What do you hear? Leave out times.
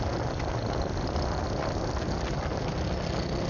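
Motor vehicle engine running steadily, with a low rumble whose pitch drifts slightly up and down.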